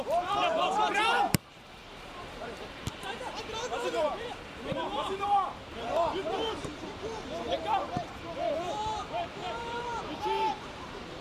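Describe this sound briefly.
Shouts and chatter from players and spectators around a football pitch, some calls rising sharply.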